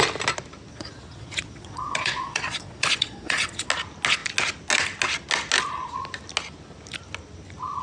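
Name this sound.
utensil clicks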